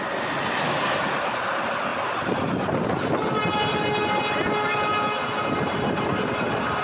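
Electric-hauled passenger train running through a station at speed, its wheel and coach noise building over the first second. About three seconds in the locomotive's horn sounds a steady blast of several tones together, held to the end.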